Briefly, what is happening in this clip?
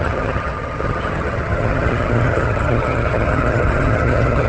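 Motorcycle being ridden at steady road speed: the engine runs under a continuous rush of wind on the microphone.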